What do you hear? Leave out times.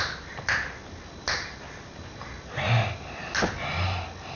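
Finger snaps: about eight sharp single clicks at uneven intervals.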